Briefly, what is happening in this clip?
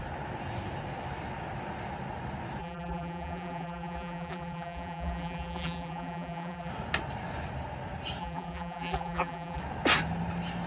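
Sporadic sharp taps and slaps of gloved hands and feet on a concrete patio during burpees with push-ups, with the exerciser's breathing, over steady outdoor background noise.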